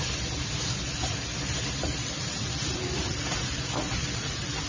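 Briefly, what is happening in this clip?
Talakitok (trevally) steaks frying in oil in a stainless steel pan with sautéed garlic, onion, tomato and miso: a steady sizzle, with a spatula tapping and scraping the pan now and then.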